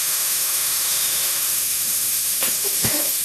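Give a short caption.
Bathroom sink tap running into the basin: turned on briefly.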